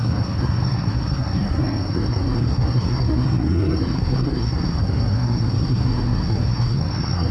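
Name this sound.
cricket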